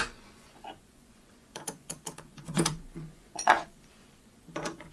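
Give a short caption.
Hand file stroking across the steel tip of a screwdriver shaft, rounding off its edges into an awl point.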